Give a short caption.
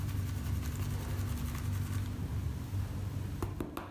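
Water sloshing in a plastic gold pan as it is tipped and worked over a barrel of water.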